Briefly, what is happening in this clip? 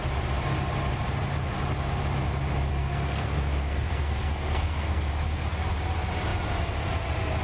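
Scania N94UD double-decker bus on the move, heard from the upper deck: its nine-litre five-cylinder diesel and drivetrain give a steady low running sound.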